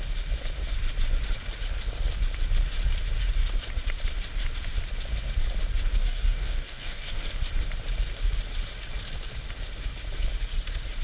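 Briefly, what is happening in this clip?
Dogsled running fast over packed spring snow: the runners hiss and scrape while the sled rattles and rumbles, with a steady low buffeting of wind on the sled-mounted microphone.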